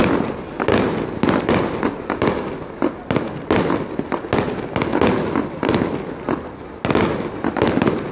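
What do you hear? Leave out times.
Fireworks display.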